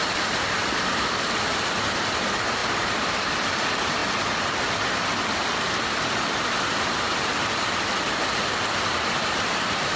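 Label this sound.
rain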